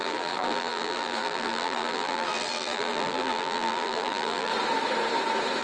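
Sawmill machinery running steadily, a constant mechanical din with a held whine, and a single sharp knock about half a second in.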